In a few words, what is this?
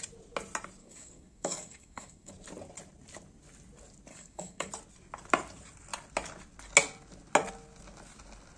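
stirring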